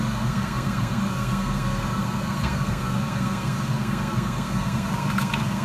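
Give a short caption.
Steady machine hum, like a fan or small motor running.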